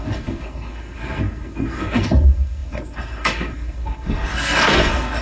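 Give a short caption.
A glass console table being handled and lifted.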